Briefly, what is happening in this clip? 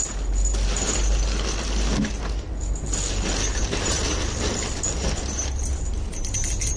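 Soft rustling and light tapping as a kitten noses and paws through satin fabric and loose plastic balls in a box.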